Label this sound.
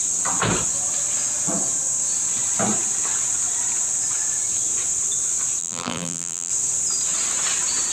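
wood knocks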